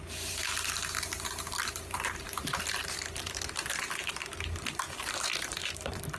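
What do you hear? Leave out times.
Car tyre rolling slowly over blocks of floral foam stuck full of thin sticks, crushing them.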